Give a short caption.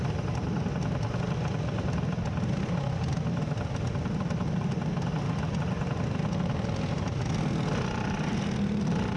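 Small dirt-track race car engines idling together on the starting grid, heard loud and close from the onboard car.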